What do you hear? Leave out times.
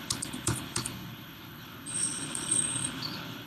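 Computer keyboard keys being typed.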